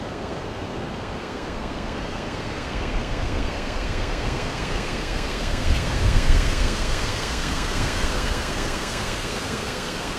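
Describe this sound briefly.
Wind gusting.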